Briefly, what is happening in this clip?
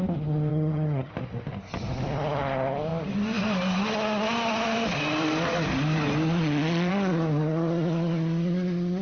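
Rally2 cars at full throttle on a gravel special stage: the turbocharged engine holds high revs, with its note dropping and climbing again at quick gear changes, over the hiss of tyres and thrown gravel.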